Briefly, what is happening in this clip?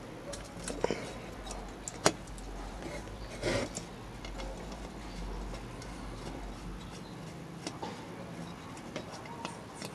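Scattered light clicks and metallic taps as a small socket driver and fingers work the tiny screws holding the motor inside the metal base of an old, rusty Oster blender.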